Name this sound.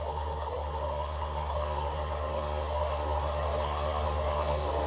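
aircraft engine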